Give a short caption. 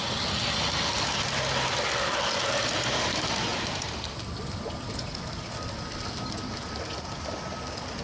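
G-scale model steam locomotive and passenger car running on garden railway track: a steady rattle of small wheels on the rails.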